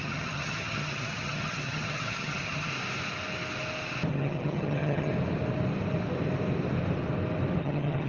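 Steady drone of dairy plant machinery, a hiss with a faint steady hum. About halfway through it changes abruptly to a louder, deeper rumble.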